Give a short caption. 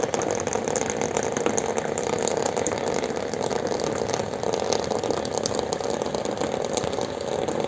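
Meltwater trickling steadily, with many small scattered drips.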